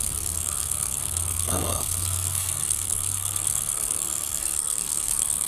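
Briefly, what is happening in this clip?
Planatc fuel injector test bench running an equalization test at 3 bar: the injectors fire in a rapid steady clicking and spray test fluid with a constant hiss, over a low hum from the bench. The test checks whether the worn injectors match a new Bosch replacement.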